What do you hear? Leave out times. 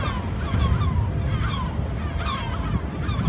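Many birds calling over and over in short, falling squawks, overlapping, over a steady low rumble of a water bus's engine and the water.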